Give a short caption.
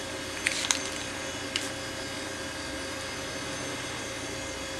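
Foil candy packet being torn open and crinkled by hand.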